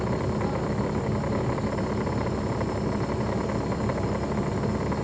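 Caterpillar C13 ACERT diesel engine of a 2009 NABI 40-SFW transit bus running steadily, heard from inside the bus.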